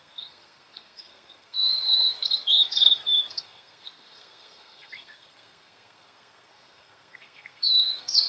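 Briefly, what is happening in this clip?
Male blue-and-white flycatcher singing.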